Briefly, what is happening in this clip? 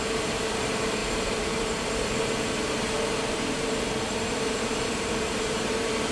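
Hydraulic wheel press running with a steady mechanical hum and one strong constant tone.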